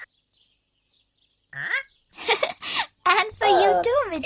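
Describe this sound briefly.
Bleating livestock.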